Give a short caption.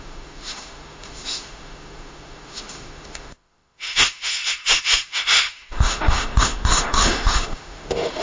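Light clicks, taps and scraping of a watchmaker's metal tools on a wristwatch movement, broken by abrupt cuts.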